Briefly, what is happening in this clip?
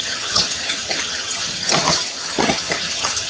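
Steady rain hissing on forest leaves, with a few sharp ticks from drips or twigs.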